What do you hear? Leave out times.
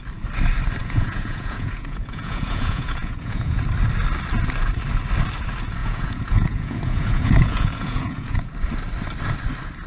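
Skis scraping and clattering over a rock-hard, frozen piste, with repeated sharp knocks as they hit bumps and ridges in the icy snow.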